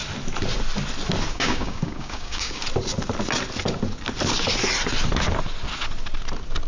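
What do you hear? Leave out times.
Sheets of paper being handled and swapped, rustling, with irregular taps and clicks.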